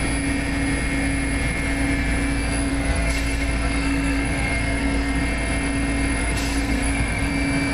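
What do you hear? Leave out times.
Mil Mi-8 helicopter's twin turboshaft engines and main rotor running steadily, heard inside the cockpit: a loud, even drone with a steady high turbine whine over it. A few faint ticks are heard now and then.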